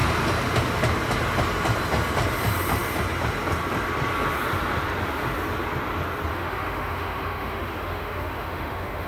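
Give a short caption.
MBTA commuter train's diesel locomotive and coaches moving away: a low engine drone with rumbling and clacking wheels on the rails, fading steadily as the train recedes.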